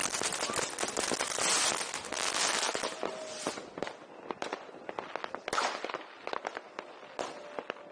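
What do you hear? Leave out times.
Fireworks and firecrackers going off.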